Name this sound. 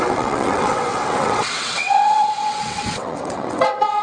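train horn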